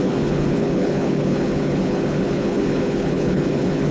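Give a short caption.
Steady mechanical hum of a running shop motor.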